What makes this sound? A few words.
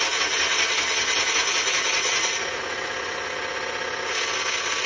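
wood lathe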